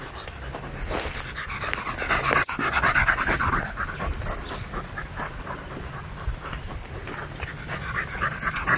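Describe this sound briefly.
Springer spaniel panting as it runs and pushes through dry brush.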